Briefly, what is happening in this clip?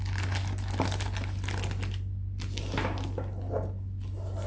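Plastic zip-lock bags and packing paper crinkling as they are handled and unwrapped.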